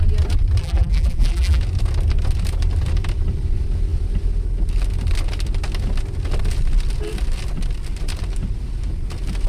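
Heavy rain falling on a moving car's roof and windshield, heard inside the cabin as many sharp drop hits over a steady low rumble from the car driving on the wet road.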